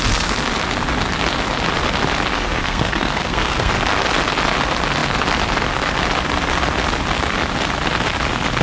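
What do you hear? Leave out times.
Heavy freezing rain falling in a dense, steady patter of drops, with a low rumble underneath.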